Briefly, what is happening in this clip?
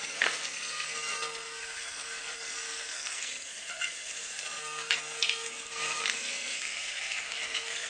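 Bandsaw cutting into a wooden table-leg block.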